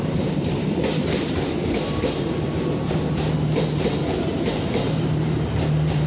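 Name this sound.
train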